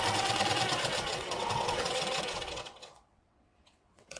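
Domestic straight-stitch sewing machine stitching a seam at a fast, even rhythm with a steady hum, stopping a little under three seconds in. Near the end, scissors snip the thread once.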